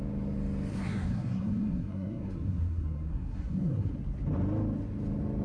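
Jeep Grand Cherokee's 5.7-litre Hemi V8 heard from inside the cabin, running steadily while driving, with a brief swell in the engine note about four and a half seconds in.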